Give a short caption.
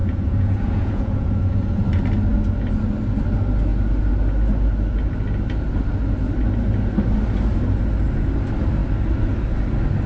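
Konstal 105Na tram running along the track, heard from the driver's cab.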